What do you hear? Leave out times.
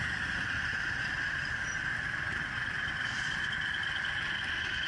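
Motorcycle engine running on the road, heard from the bike itself with road and wind noise, among other motorcycles riding in a group.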